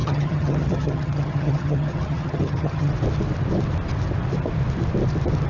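Whiteboard being wiped and drawn on with a dry-erase marker: faint, short, irregular strokes and taps over a steady low room hum.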